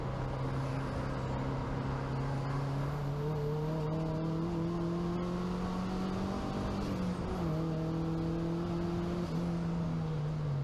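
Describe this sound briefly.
Inside the cabin of a Rover 200 Turbo 'Tomcat' race car at speed.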